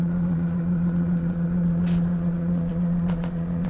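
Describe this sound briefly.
A steady low hum, from a machine or an electrical source, holding one pitch throughout, with a few faint clicks over it.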